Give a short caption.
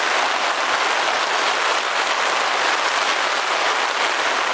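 Heavy rain pouring down steadily in a dense, even hiss.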